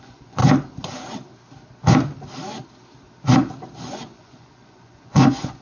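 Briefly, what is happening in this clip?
Chef's knife slicing an eggplant on a plastic cutting board.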